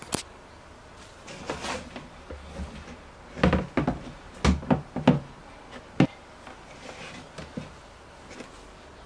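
Hard plastic handling on a black 50-litre polyethylene tank as a hose is fed into its filler opening: scattered knocks, clunks and rubbing, with a cluster of knocks midway and a single sharp click shortly after.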